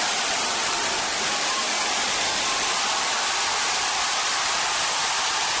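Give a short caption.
A steady, even hiss of noise that holds throughout, with no distinct knocks or voices standing out.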